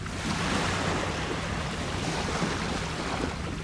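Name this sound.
waves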